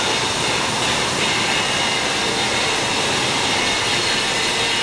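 Steady, loud rushing hiss of air-like machinery noise with a faint high whine, even throughout.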